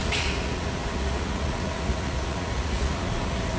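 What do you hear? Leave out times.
Steady background noise of a machine shop.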